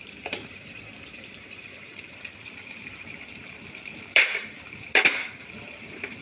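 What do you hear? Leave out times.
Sambal bubbling in the pot of a FANLAI automatic cooking machine, a steady hiss.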